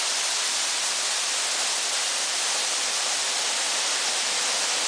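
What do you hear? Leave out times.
Small waterfall on a rocky mountain stream, with water pouring over boulders and splashing into a pool in a steady, hissing rush.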